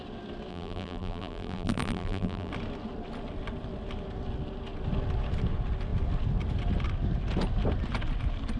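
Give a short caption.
Electric mountain bike riding over a dirt trail: wind buffeting the microphone, a faint steady motor hum, and the crackle of tyres on dirt with scattered clicks and knocks.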